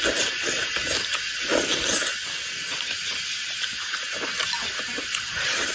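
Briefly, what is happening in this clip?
A person eating from a rice bowl with chopsticks: bursts of slurping and chewing at intervals as mouthfuls of rice and stir-fried pumpkin shoots go in, over a steady high hiss.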